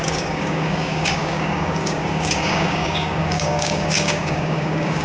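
Fresh coriander leaves being cut by hand over a pot: several faint, sharp snips at irregular intervals, over a low steady hum.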